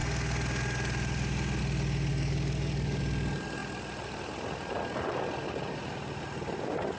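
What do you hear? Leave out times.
Rat rod's carburetted engine idling.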